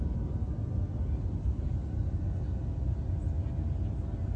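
Steady cabin roar of a Boeing 737-700 in its climb after takeoff: a deep rumble of its CFM56-7B engines and airflow, with a few faint steady hums above it.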